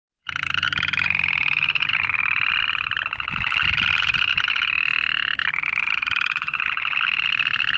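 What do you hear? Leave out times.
Frogs croaking.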